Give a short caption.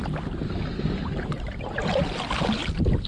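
Wind buffeting the microphone over water lapping at a kayak's hull.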